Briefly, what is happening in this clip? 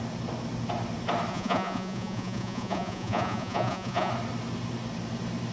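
2006 DMG DMU 100P five-axis CNC mill running its spindle, just asked up to 2,000 rpm, with a steady low hum.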